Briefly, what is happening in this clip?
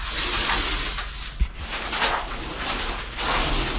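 Paint roller on an extension pole rolling PVA primer onto a newly textured ceiling, with a repeated rubbing swish as it is pushed back and forth in steady strokes.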